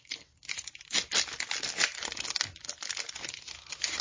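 Foil wrapper of a MetaZoo trading-card booster pack being torn open by hand and crinkled, a run of irregular crackles and rustles as the cards are pulled free.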